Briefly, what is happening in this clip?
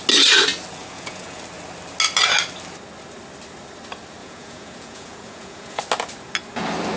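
Fried rice being stir-fried in a wok.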